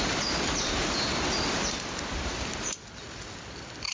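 Pruning secateurs cutting a nettle stem at its base among dry undergrowth: rustling and handling noise that drops in level about three seconds in, then a sharp snip about four seconds in, after which the sound cuts off for a moment.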